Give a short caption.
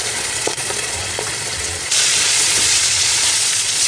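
Sliced onions and ginger-garlic paste frying in hot oil in a pan, sizzling steadily, with a spatula scraping and stirring through them.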